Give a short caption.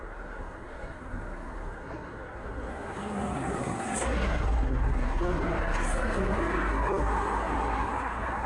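Steady road and wind noise of a moving bicycle.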